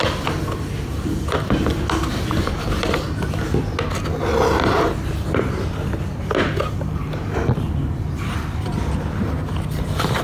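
Handling noise from the plastic housing of an Ecovacs Deebot robot vacuum: about a dozen sharp, scattered plastic clicks and taps as fingers work its tabs and buttons, with a brief rustle about four seconds in.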